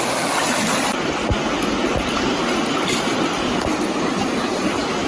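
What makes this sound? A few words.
stream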